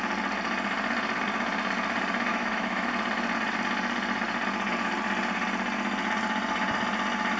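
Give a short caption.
Small Ringbom Stirling engine running steadily on its spirit-lamp flame, a fast, even mechanical whir from its pistons and propeller.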